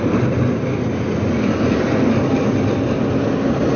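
Tram passing close by on street track: steady rolling noise of the wheels on the rails, with a low steady hum.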